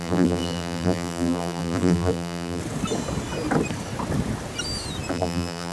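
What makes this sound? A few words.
waves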